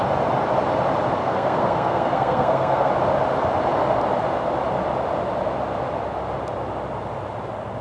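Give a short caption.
Freight train of car-carrier wagons loaded with cars crossing a steel truss railway viaduct.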